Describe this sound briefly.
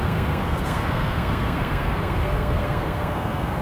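Steady low rumble of distant jet engines across an airfield, from an airliner taxiing.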